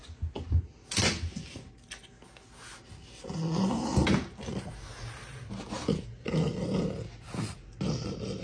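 French bulldog puppy making low vocal sounds in three or four drawn-out bouts of about a second each, starting about three and a half seconds in. A sharp knock comes shortly before one and a half seconds in.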